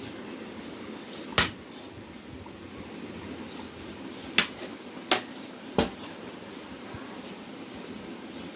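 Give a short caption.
A long wooden stick knocking against a hard floor and wooden furniture, about a dozen sharp, irregular taps.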